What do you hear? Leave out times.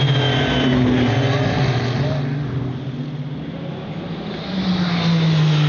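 Racing cars passing at speed one after another. Each engine climbs in pitch as it accelerates and drops away as the car goes by.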